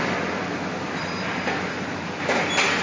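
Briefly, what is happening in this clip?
Open-section cold roll forming line and its hydraulic power pack running.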